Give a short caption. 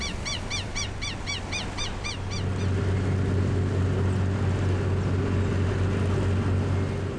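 Boat engines and outdoor ambience.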